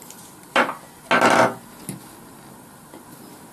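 Handling noise of a laser-cut card model on a glass tabletop: two brief knocks and scrapes about half a second apart, the second a little longer.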